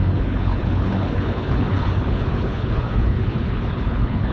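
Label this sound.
paper wrapper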